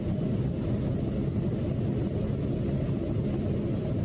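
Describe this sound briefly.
BMW M3 E92's 4.0-litre V8 running at high revs in top gear at well over 300 km/h, heard from inside the cabin as a steady engine drone under heavy wind and road noise. There is one upshift from sixth into seventh gear.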